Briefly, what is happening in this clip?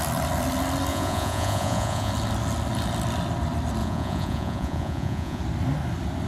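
Vintage race car engines running at low speed with throttle blips that send the pitch up and down.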